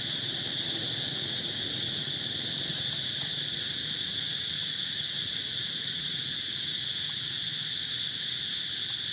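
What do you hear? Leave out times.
Steady high-pitched drone of an insect chorus, unbroken and unchanging in level.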